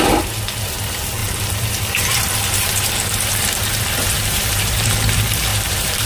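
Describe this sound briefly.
Batter-coated chicken pieces deep-frying in hot oil, a steady sizzle.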